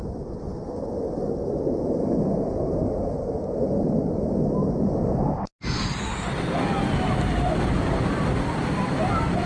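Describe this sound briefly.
Muffled, steady rush of splashing and spraying water at a water park, with faint distant voices calling out now and then.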